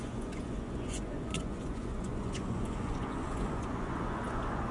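Steady road and tyre noise heard inside a car's cabin as it drives, with a few faint clicks.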